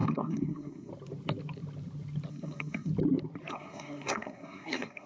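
Water splashing and lapping against a camera held at the surface of a lake while a child swims, loudest right at the start, with sharp splashes and knocks scattered through. A faint steady low hum runs underneath.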